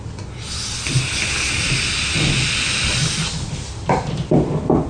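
Hand-held vape mod being drawn on: a steady hiss of air through the atomizer as the coil vaporises the e-liquid, lasting about three seconds, followed by a few short, soft breathy sounds as the vapour is exhaled.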